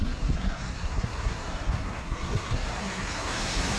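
Outdoor background noise: a low rumble of wind on the microphone and distant traffic, with a few dull bumps near the start and again about two and a half seconds in.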